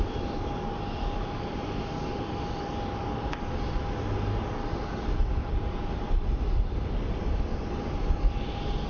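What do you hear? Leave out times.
Airliner engines running, a steady noise with a high whine throughout.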